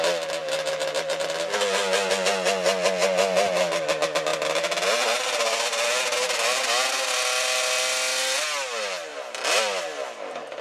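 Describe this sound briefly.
Small engine of a mini drag-racing trike revving hard over and over, its pitch rising and falling, while the rear slick spins in a smoky burnout.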